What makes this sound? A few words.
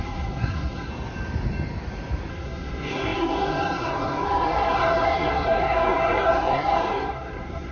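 train horn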